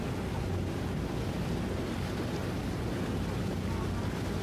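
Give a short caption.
Steady rush of wind and water noise, with a low, steady hum of a motorboat's engine beneath it.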